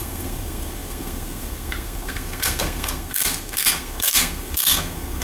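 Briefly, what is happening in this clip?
Small metal bracket and screw clicking against the circular saw's blade guard as they are fitted by hand: a faint click.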